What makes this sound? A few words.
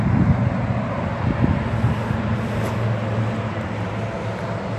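road traffic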